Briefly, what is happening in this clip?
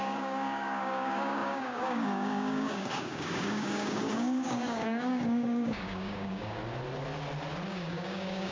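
Rally car engines on a gravel stage, revved hard, the pitch climbing through each gear and dropping at every shift or lift. Tyres hiss and crunch on loose gravel underneath. The sound changes abruptly a few times as it moves from one car to the next.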